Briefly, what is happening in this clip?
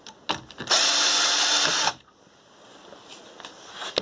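Einhell 18 V cordless drill driving a wood screw.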